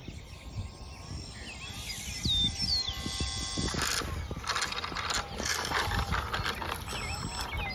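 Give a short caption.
Electric motor and propeller of a 48-inch electric-converted Pronto RC sport plane throttling up for takeoff.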